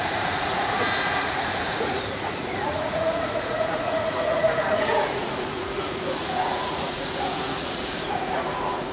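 A Bacci Master-Win 5-axis CNC working centre machining solid wood: a steady noisy cutting and running sound with a held tone that shifts in pitch. There are two bursts of high hiss in the second half.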